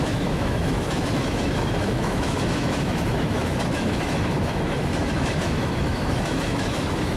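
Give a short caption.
Empty steel coal hopper cars of a freight train rolling past close by: a steady rumble of wheels on rail, with clickety-clack as the wheels pass over the rail joints.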